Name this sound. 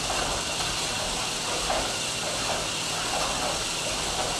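tap water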